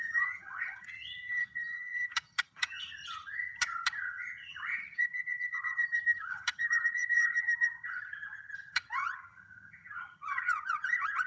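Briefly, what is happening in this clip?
White-rumped shama (murai batu) singing loudly in full 'gacor' voice: phrase after phrase of clear held whistles, fast rattling trills and sharp clicking notes, with short breaks between phrases.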